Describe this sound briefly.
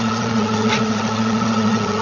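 Steady low mechanical hum in a small room.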